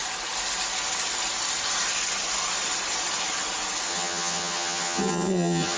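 Oil sizzling steadily in a frying pan.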